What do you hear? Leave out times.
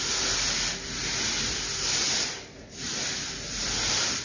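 Paint roller on an extension pole rolling paint onto a wall: a steady hiss in repeated strokes, broken by brief pauses a few times.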